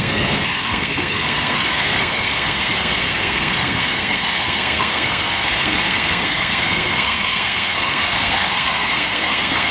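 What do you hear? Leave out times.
Freight cars of a slow-moving freight train rolling past, their steel wheels squealing with several steady high-pitched tones over the rumble and clatter of wheels on rail.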